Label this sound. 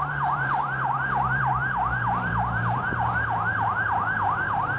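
siren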